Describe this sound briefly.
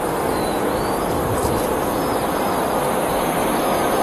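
Container freight train approaching from a distance.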